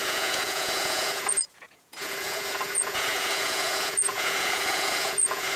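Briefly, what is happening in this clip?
Metal lathe turning a miniature petrol engine's crankshaft. The motor runs with a quiet whine.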